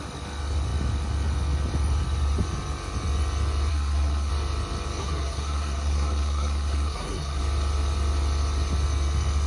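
Air-conditioner outdoor unit running, its Copeland scroll compressor and fans giving a loud, steady low hum with a few brief dips.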